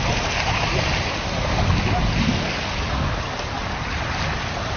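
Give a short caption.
Small waves washing against a rocky seawall, a steady water hiss with a low wind rumble on the microphone.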